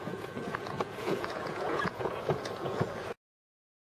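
Alpine slide sled running down its track: a steady rumbling scrape with scattered clicks and knocks, which cuts off to silence a little over three seconds in.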